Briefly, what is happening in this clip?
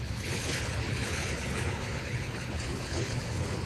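Norfolk Southern covered hopper cars of a grain train rolling past close by: a steady rumble of steel wheels on the rails.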